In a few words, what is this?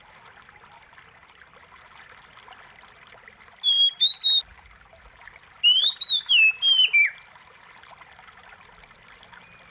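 magpie-robin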